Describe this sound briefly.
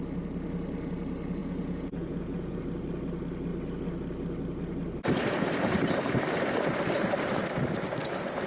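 A Toyota LandCruiser 60 Series four-wheel drive on the move.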